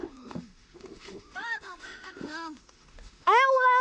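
Children's voices: faint shouts in the middle, then a loud, drawn-out call near the end.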